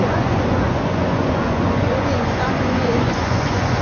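Steady street traffic noise with coach buses running, and people talking in the background.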